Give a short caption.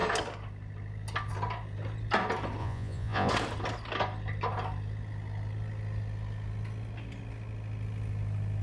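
Hydraulic excavator's diesel engine running with a steady low hum.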